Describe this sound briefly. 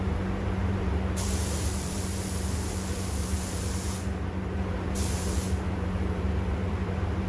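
Gravity-feed spray gun hissing as clear coat is sprayed.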